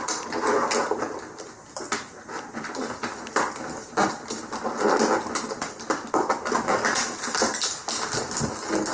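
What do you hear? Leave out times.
Fingers scratching and picking at clear packing tape on a cardboard box, with irregular scrapes, taps and short rips of tape against the cardboard.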